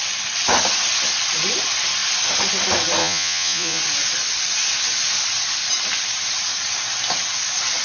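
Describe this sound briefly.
Fish head frying hard in hot oil in an aluminium kadai: a steady sizzle, broken by a few scrapes and knocks of the spatula as the head is broken up and turned.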